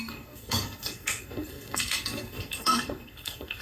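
Metal spoons clinking and scraping against ceramic bowls as two people eat, with several short sharp clinks spread through, a few ringing briefly.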